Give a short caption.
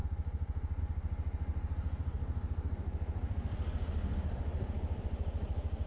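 Auto rickshaw (tuk-tuk) engine running steadily, a fast low putter throughout.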